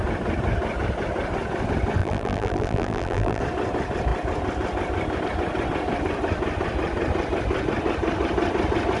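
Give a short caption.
1951 John Deere R's two-cylinder diesel engine idling, with a steady pulsing beat.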